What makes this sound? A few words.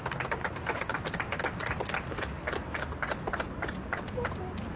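clicks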